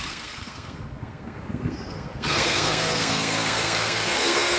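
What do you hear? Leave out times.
Corded electric drill running under load as it bores into a wall, in long continuous stretches.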